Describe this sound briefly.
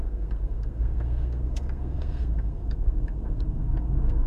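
Engine and road rumble heard from inside a moving vehicle.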